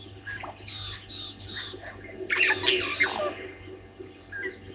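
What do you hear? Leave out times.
Natal spurfowls calling.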